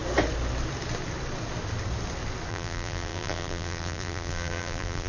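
A metal spoon clinks sharply against a steel pot about half a second in, then a few faint soft taps follow as cooked rice is spooned in a layer over curry. A steady low rumble runs underneath.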